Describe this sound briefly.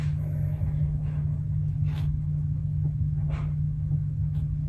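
A steady low hum throughout, with a few faint, brief rustles and scrapes from a plastic icing bag being squeezed and gingerbread pieces being handled on the table.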